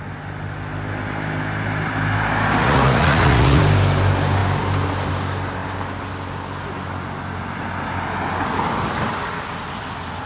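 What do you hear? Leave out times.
Cars and SUVs driving past one after another, each one swelling and fading as it goes by, over a steady low engine hum.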